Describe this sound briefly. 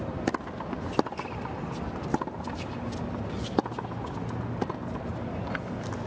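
Tennis rally.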